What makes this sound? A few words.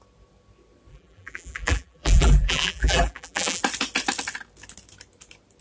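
rice cooker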